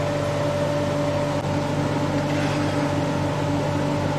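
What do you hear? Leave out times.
Charnwood W821 midi lathe's variable-speed DC motor running, a steady hum with a whine.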